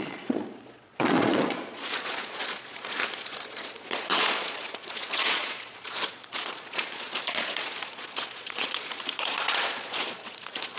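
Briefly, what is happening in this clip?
Clear plastic wrapping bag crinkling and rustling in irregular crackles as hands pull and handle it.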